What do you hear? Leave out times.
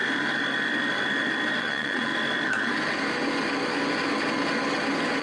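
Electric stand mixer running with an empty bowl, its motor giving a loud steady whine as its speed settings are tried out.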